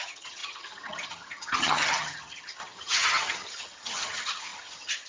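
A cut block of soft, wet stone scraping and sliding over the quarry floor as it is shifted by hand, in a few separate wet-sounding scrapes.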